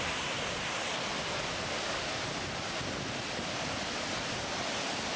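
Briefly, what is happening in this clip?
Steady, loud rush of a fast mountain river tumbling over boulders.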